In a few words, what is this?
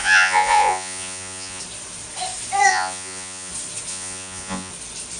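toddler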